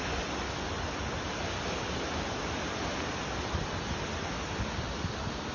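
Steady rush of a fast white-water mountain river tumbling over rocks, an even roar with no pauses. A few low bumps on the microphone about three and a half to four and a half seconds in.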